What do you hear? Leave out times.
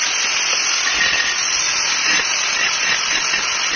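Angle grinder grinding the welded bends of steel T-profile bars, a loud steady grinding hiss.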